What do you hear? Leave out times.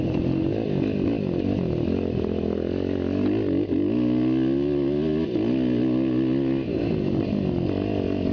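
Racing quad's engine, heard from a camera mounted on the quad, revving hard and easing off again and again, its pitch climbing and dropping with the throttle as it is raced over motocross jumps and turns.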